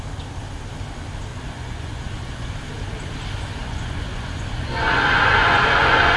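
Norfolk Southern heritage 1070, an EMD SD70ACe diesel-electric locomotive, approaching with a low rumble that slowly grows louder. About four and a half seconds in, its air horn starts sounding, a steady chord of several tones that becomes the loudest sound and is still going at the end.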